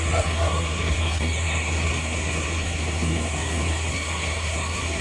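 Steady low mechanical hum, with faint voices in the background.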